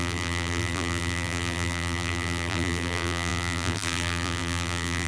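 Chicken, asparagus, tomato and green pepper simmering and sizzling in oil and their own juices in a frying pan, over a steady low hum. A single sharp click about three and a half seconds in.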